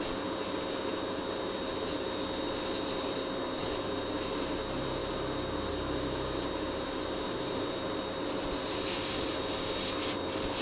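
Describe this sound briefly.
A hand tool rubbed and scraped in repeated quick strokes over the wire mesh of a cylindrical motorcycle air filter, cleaning dirt off the element.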